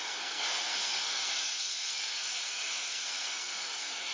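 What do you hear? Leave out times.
Steam venting with a loud, steady hiss from low down on a DR class 35.10 steam locomotive.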